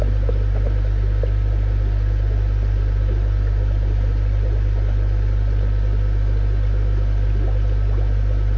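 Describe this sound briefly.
Steady low hum of fishroom equipment, typical of an aquarium air pump running.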